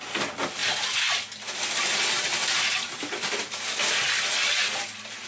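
Ice cubes poured from a plastic bag into a bathtub of water, a dense clattering rush of tumbling ice that eases off near the end.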